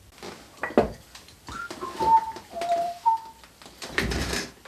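A person whistling a short tune of about five held notes, falling in pitch and then rising on the last one. Knocks about a second in and a rustling clatter near the end come from hand tools being handled.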